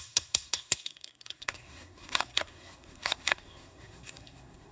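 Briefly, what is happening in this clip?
Small hand tools clicking and scraping on the aluminium parts of a motorcycle rear shock absorber.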